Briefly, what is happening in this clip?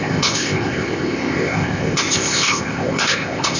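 Metal spatula scraping and clinking against a stainless steel wok as vegetables and meat are stir-fried over a steady sizzle. The strokes come irregularly.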